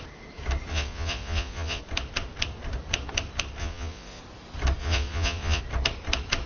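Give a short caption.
Typewriter keys clacking in quick, even strokes, in four runs with short pauses between them.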